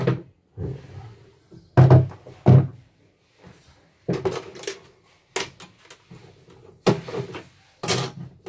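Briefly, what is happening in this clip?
Irregular plastic clacks, knocks and scraping as the embroidery unit and bed of a CNY portable embroidery machine are handled and shifted by hand.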